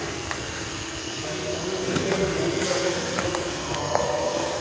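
Table tennis rally: a celluloid-type ball clicking sharply off the paddles and bouncing on the table, about once or twice a second, in a reverberant hall with a background murmur of voices.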